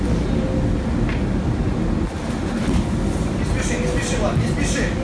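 Indistinct voices over a steady low rumble of room noise, with a faint constant hum and a few short louder knocks in the second half.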